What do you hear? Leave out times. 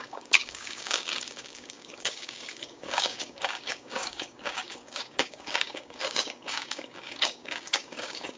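Close-miked eating: chewing and crunching on pork neck-bone meat from gamjatang, with a disposable plastic glove crinkling as the bones are handled. A dense, irregular run of small clicks and crackles.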